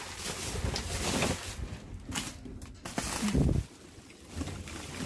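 Plastic garbage bags rustling and crinkling as they are shoved aside by hand, with a few sharp knocks and one loud low thump near the middle.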